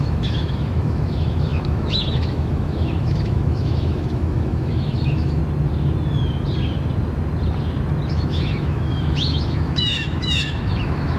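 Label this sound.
airplane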